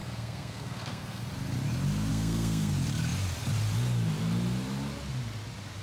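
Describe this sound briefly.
Heavy diesel engine of a Scania P410 recovery truck running under load as it tows a broken-down tractor-trailer.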